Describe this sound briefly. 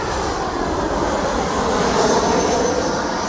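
Boeing 737 airliner on landing approach with gear down, its CFM56 turbofans passing low overhead.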